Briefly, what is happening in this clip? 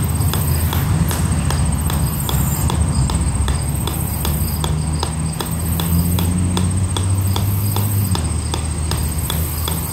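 Golf ball bouncing again and again off the steel head of an 8-pound sledgehammer, a steady run of light, evenly spaced ticks.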